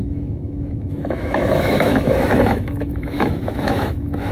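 Mechanical clicking and rubbing, like something being handled and adjusted, with a louder rustle about one and a half seconds in over a steady low hum.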